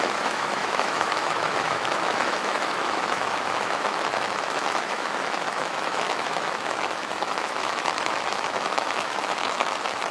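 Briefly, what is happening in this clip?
Steady rain falling, a dense even patter of drops that keeps up without a break.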